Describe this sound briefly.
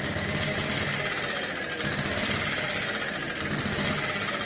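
A miniature single-cylinder gasoline model engine with twin flywheels running steadily and belt-driving a small generator.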